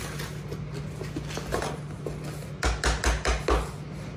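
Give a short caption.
Disposable aluminium foil cake pans crackling and knocking against a granite counter as they are handled and shifted, after a wooden spoon scrapes batter inside one of them. Two clusters of sharp crinkly clicks.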